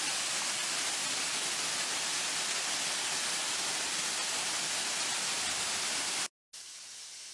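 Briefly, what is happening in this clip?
Waterfall water rushing, loud and close.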